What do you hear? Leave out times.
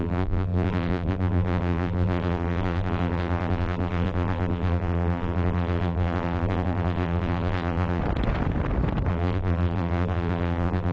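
Strong wind rushing over the microphone on an open fishing boat at sea: a steady, loud rush, heaviest in the low end.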